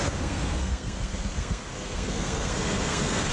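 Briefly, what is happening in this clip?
Loud, steady rush of a waterfall and river running high in flood, with wind buffeting the microphone.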